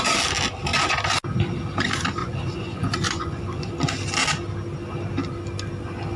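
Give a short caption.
Wooden spoon stirring sticky natto in its white foam tray.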